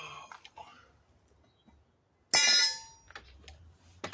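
Metallic clinks, then about two and a half seconds in a loud ringing metal clang, and a shorter clatter near the end, from the kick-start lever of a 1990 Yamaha YZ490 dirt bike being worked and kicked. The engine does not fire.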